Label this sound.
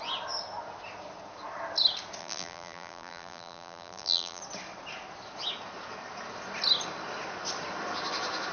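bird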